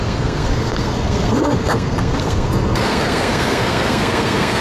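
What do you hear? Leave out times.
Steady rush of surf.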